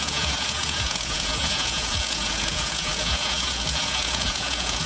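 Arc welder running a bead around a sprocket hub to join it to a chain sprocket: a steady crackling arc.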